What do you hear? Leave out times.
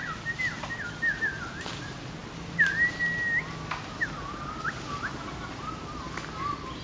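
A series of clear whistled notes.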